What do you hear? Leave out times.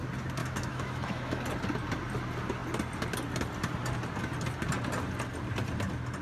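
Open-car miniature train running: a steady low engine hum with many irregular clicks and rattles from the moving cars.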